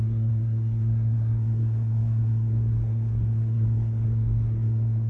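Steady low drone of a warship's engines and machinery heard from its deck: one deep, unchanging hum with a fainter tone above it.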